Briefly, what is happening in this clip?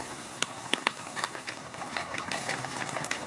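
Chopped garlic, onion, carrot and zucchini sizzling in oil as they are stir-fried in a small saucepan, with a utensil stirring and scraping.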